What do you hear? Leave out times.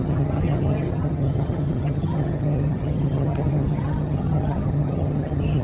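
CTA 2600-series rapid transit car heard from inside while under way: a steady low rumble of the running gear and wheels on the rails, with occasional sharp clicks from the track.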